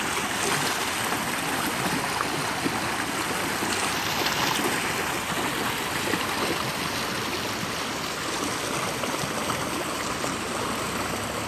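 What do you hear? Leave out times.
Muddy floodwater rushing steadily along a washed-out roadside channel after a torrential downpour.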